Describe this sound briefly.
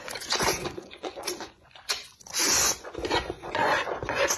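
A man slurping up mouthfuls of chewy, sauce-coated instant noodles in long sucking slurps.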